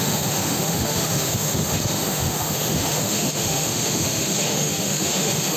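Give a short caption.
Heavy rain pouring down in strong storm wind.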